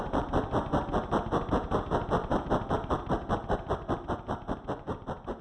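Model train running on its track: a steady clicking of about five strokes a second that grows gradually fainter.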